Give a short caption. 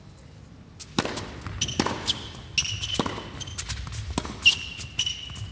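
Tennis ball being struck by rackets in rallies, sharp hits at irregular intervals with short squeaks of shoes on the indoor court.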